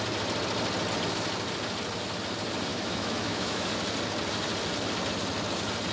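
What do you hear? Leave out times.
Paddy thresher driven by a 190NL diesel engine, threshing rice: a loud, steady mechanical noise of the machine and engine running together, with a low engine hum beneath.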